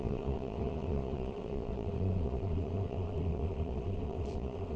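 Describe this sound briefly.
A blower door fan runs steadily, depressurizing the house.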